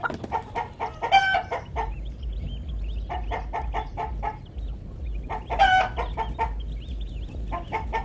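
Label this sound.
chickens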